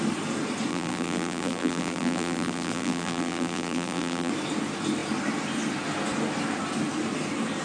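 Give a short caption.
Steady rush of moving water from a reef aquarium's circulation.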